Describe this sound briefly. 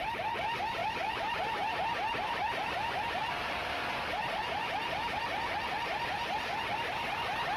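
Large DJ sound-system speaker stacks blasting a loud, distorted siren-like effect.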